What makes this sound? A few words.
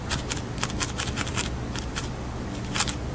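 felting needle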